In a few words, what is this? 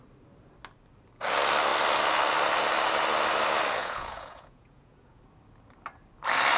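power ratchet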